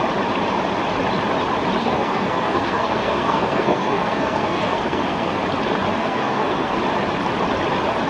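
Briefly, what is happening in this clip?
Forest stream flowing, a steady, even rush of running water.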